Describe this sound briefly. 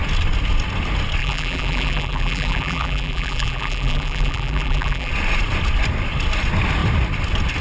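Wind buffeting the camera microphone over the tyre rumble and chatter of a mountain bike rolling down a dusty dirt singletrack, with occasional sharp clicks and rattles from the bike.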